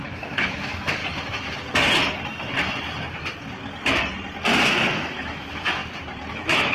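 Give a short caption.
Manitou TLB 844S backhoe loader's diesel engine running while its arm breaks down brick walls: repeated knocks and crashes of falling masonry, bamboo and metal sheeting, with several heavier collapses along the way.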